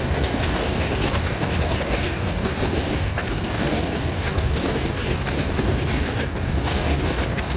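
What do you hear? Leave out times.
Loaded grain hopper wagons of a freight train rolling past on metre-gauge track: a steady, unbroken rumble of wheels on rail, with many small clicks from the wheels over the rail joints.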